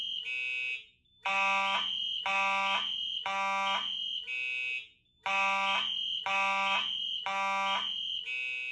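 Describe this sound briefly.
Simplex and Wheelock fire alarm horn strobes on three linked panels sounding in the temporal-three evacuation pattern: three blasts.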